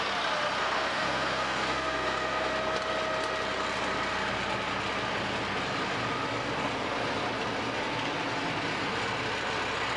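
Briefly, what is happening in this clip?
Ford L8000 truck's Cummins L10 turbo diesel running steadily, under a steady hiss.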